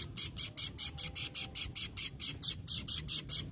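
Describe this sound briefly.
Caged pelanduk (babbler) giving a harsh, rasping chatter of rapidly repeated notes, in three bouts.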